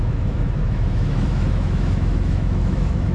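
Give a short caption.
A boat's engine running with a loud, steady low rumble as the boat comes in to the pier.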